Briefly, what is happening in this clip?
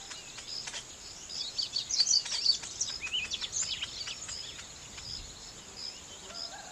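Weaver birds chirping and chattering.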